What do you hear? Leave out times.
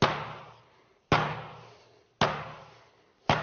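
Edge-of-hand iron palm strikes dropped onto a bean-filled canvas bag.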